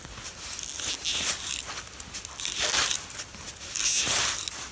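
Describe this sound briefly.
Scotch-eye hand auger boring a tap hole into a birch trunk: irregular crunching and crackling of wood fibres as the bit is turned, with many short sharp cracks.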